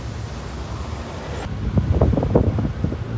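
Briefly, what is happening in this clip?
Steady low rumble of a road vehicle's engine and tyres, heard from inside the moving vehicle.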